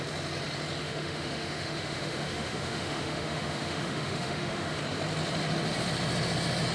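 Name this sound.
pickup truck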